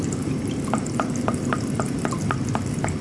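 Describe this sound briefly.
Tap water running into a sink with a steady hiss.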